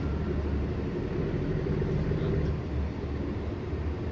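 Steady low rumble of a boat's engine running, with an even drone and no change in pace.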